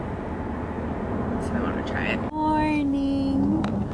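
Steady low rumble inside a car's cabin. After a sudden cut, a single long drawn-out voice note is held for about a second and a half, falling slightly in pitch.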